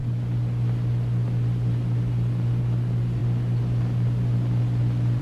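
Steady low hum with an even hiss over it and no other distinct sound: the background noise of an old film soundtrack.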